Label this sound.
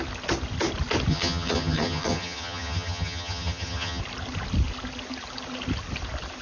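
hand tool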